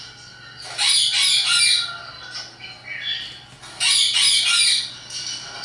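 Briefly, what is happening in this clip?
Pet parrot squawking loudly in four shrill bursts, with a short dull thump just before the third.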